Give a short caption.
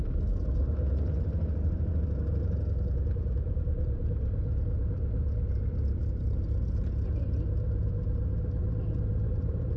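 Cessna's engine running steadily, heard from inside the closed cabin as a constant low drone.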